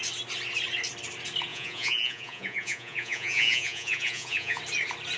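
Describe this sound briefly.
A colony of Fischer's lovebirds chattering: dense, continuous high-pitched chirps and squawks from many birds at once, with a few scattered clicks.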